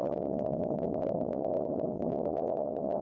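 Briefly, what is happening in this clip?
Strong wind on the microphone and choppy sea water sloshing around a camera at the water surface: a steady, muffled rushing with many small splashy ticks.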